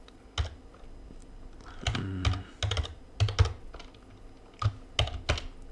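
Typing on a computer keyboard: irregular keystrokes, some in quick runs, as a word is entered.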